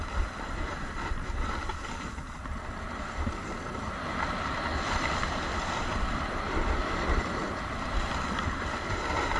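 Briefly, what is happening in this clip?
Snowboard sliding and carving down a groomed slope, the base and edges scraping and hissing on the snow, mixed with wind rushing over the action camera's microphone.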